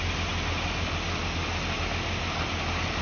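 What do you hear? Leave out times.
Semi-truck's diesel engine running at low idle as the tractor-trailer creeps forward close by, a steady low drone.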